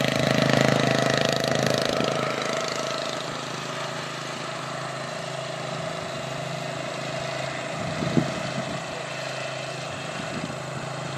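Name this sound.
lawn tractor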